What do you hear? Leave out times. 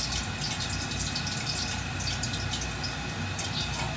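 Pork belly deep-frying in hot oil: a steady sizzle with fast, dense crackling and spattering as the skin crisps.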